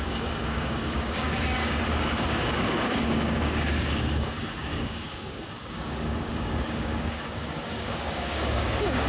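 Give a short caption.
Farm tractors' diesel engines running as they drive slowly past, growing louder as each one passes.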